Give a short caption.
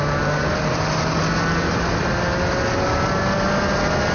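Spec Racer Ford (SRF3) race car at speed, heard from the open cockpit: the engine note climbs several times and drops back between, as the car accelerates and slows through the corners, over a constant rush of wind and road noise.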